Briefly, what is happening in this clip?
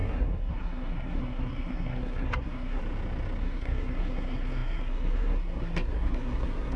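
Boat's outboard motor running with a steady low rumble, mixed with water wash at the stern.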